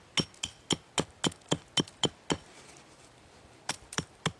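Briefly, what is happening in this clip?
Batoning.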